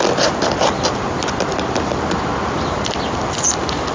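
Light scratching and scraping: a string of small irregular clicks and scrapes, with a brief hiss about three and a half seconds in.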